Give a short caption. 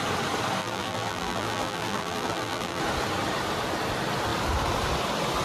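Steady rush of flowing river water over rocks, an even hiss at a constant level.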